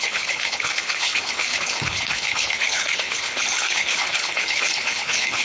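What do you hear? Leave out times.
Kulukki sarbath of water, ice, lime and sabja seeds being shaken hard in a glass capped with a steel tumbler: fast, continuous sloshing and rattling.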